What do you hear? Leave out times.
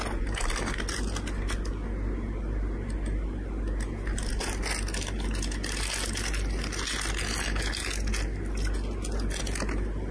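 Computer keyboard typing and rustling handling noise at a desk.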